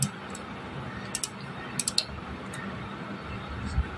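A few faint computer mouse clicks, scattered through near silence.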